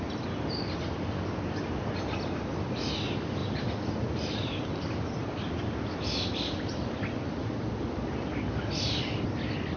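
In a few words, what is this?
bird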